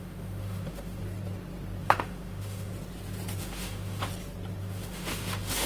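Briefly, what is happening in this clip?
Torn book-page paper scraps being handled.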